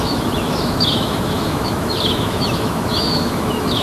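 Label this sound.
bird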